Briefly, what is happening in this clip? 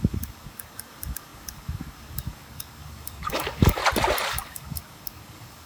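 Wind gusting across the microphone in low rumbles.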